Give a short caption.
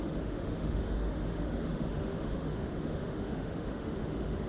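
Steady rushing of a fast-flowing river current.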